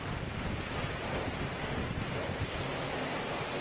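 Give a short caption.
Cyclone wind and heavy rain buffeting the phone's microphone.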